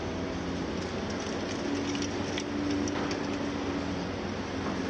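Heavy diesel demolition excavators running steadily under load, with a humming drone that swells in the middle. Scattered crackling and clatter of concrete debris comes about one to three seconds in.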